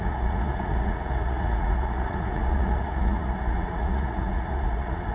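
Steady in-cabin drone of a car driving on snow tires: engine hum and tyre road noise at an even speed.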